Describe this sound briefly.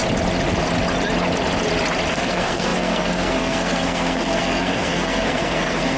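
River current rushing and splashing against the float of an Archimedes screw turbine rig, a steady watery wash with a low, steady hum underneath.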